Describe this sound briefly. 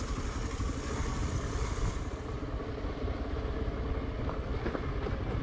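Single-cylinder motorcycle engine running steadily at low revs while the bike is ridden over a rough dirt trail.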